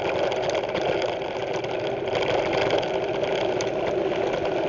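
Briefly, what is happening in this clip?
Mountain bike rolling along a dirt trail: a steady mechanical buzz with rattling and scattered clicks from the bike.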